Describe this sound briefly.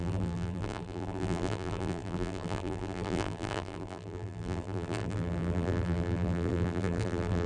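Van driving on a gravel road, heard from inside the cab: a steady rumble of tyres and engine with many small sharp clicks of gravel striking underneath.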